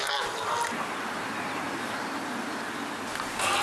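A short waterfowl call about a quarter second in, then faint outdoor ambience over the water. A steady hum comes in near the end.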